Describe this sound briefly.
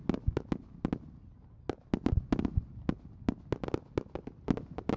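Fireworks display.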